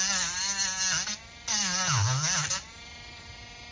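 Dremel rotary tool grinding old glue off an RC tire rim's bead in two bursts of about a second each, with a high whine; in the second burst the pitch sags as the bit bears down on the glue.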